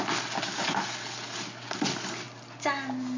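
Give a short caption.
Paper wrapping rustling and crinkling as a gift-wrapped parcel is torn open and a cardboard box is slid out, with irregular taps and scrapes.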